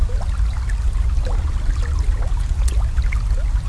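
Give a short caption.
Small river flowing past the bank, with irregular little gurgles and trickles over a steady low rumble.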